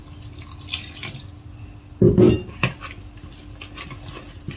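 Water poured from a glass jug into a bowl of flour for pancake batter, followed by two loud knocks about two seconds in and lighter taps of a wooden spoon stirring in the bowl near the end.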